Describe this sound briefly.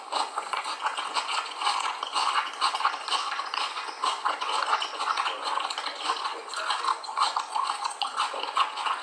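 Close-up mouth sounds of raw cornstarch being eaten off a spoon: a continuous run of small crunching, squishing clicks as the powder is chewed.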